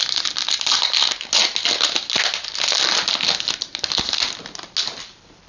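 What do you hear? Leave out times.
Foil-lined baseball card pack wrapper being torn open and crinkled by hand.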